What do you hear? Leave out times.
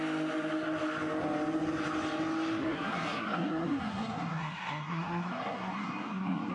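Nissan 350Z's 3.5-litre V6 revving hard, the revs repeatedly climbing and falling as the car is drifted, over a continuous screech of sliding tyres.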